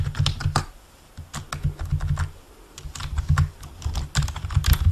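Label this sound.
computer keyboard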